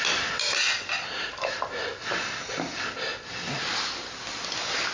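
Spoons clinking and scraping against plates while people eat, with a few sharp clicks in the first second.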